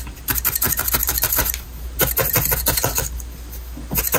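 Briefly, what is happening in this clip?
Felting needle stabbing quickly and repeatedly into a small ball of core wool on a foam pad, shaping the wool.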